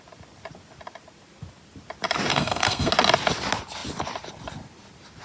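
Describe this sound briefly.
A plastic DVD case is handled and turned over in the hand. Light clicks and taps come first.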